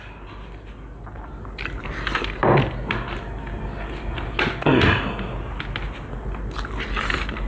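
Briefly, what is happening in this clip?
People eating kacchi biryani: chewing and mouth sounds.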